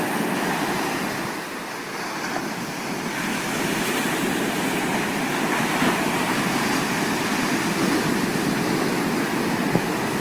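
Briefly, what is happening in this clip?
Small waves breaking at the shoreline and foam washing up over the sand.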